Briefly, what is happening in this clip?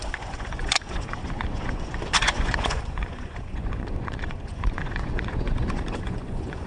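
A mountain bike rolling fast down a dry dirt trail, heard on an action camera: loud wind buffeting on the microphone over the rattle and clatter of tyres, frame and chain on the rough ground.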